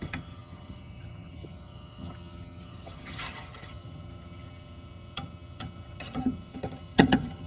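Steady electrical hum, then from about halfway a run of sharp clicks and knocks, the loudest near the end, from hand work on the crimp connectors and wiring in the oven's control panel.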